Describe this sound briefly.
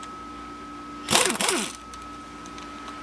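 Hand tools working on a 4L80E automatic transmission during teardown.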